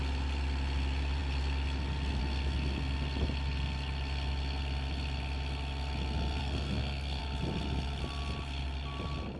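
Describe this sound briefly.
John Deere 670G motor grader's diesel engine running steadily under load while its blade cuts and spreads gravel.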